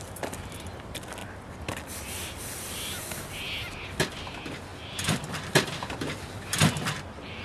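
Scattered knocks and clanks with bursts of scraping and rustling from rummaging inside a stripped junked car. The knocks are irregular, several of them sharp, and the louder ones fall in the second half.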